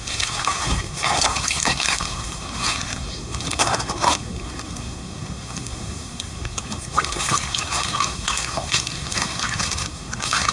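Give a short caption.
Shallow, muddy pond water sloshing and trickling as hands and bare feet move through it, in irregular splashes. A few sharp clicks.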